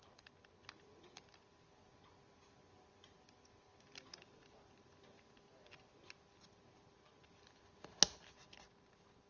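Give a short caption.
Light plastic clicks and ticks of a Beyblade's red SW145 (Switch145) track part being handled and turned in the fingers.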